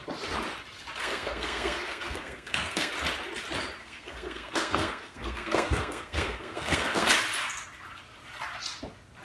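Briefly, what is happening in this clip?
Irregular swishing and rustling from a pair of practice sticks being twirled and swung, with shuffling footsteps and dull thumps on a wood floor.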